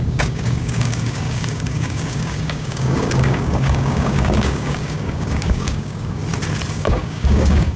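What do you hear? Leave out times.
Sped-up hands crushing and crumbling soft chalk blocks into powder: scattered crisp crunches and snaps.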